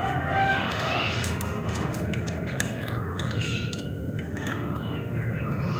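Cat chewing dry kibble: faint, irregular crunching clicks, several a second.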